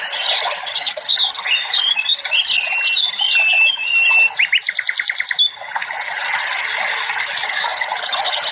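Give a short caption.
A chorus of songbirds singing and chirping over a steady hiss, with several quick rattling trills.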